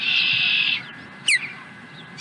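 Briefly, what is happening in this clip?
Ospreys calling on the nest.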